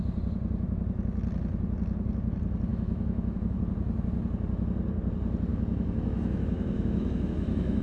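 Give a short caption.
CF Moto CForce 1000 ATV's V-twin engine running under way, its pitch rising and falling with the throttle.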